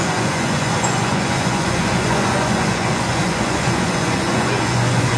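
Metal lathe running steadily, its tool cutting a rotating metal shaft, with a brief break in the sound near the end.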